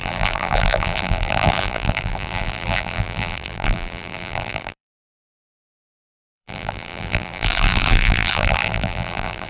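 Handling noises at the edge of a shallow river stream: a loud knock about half a second in, a sharp click about three and a half seconds in, and a burst of noisy splashing and rustling near the end. The sound cuts out completely for nearly two seconds midway.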